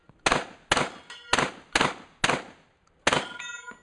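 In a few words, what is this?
shotgun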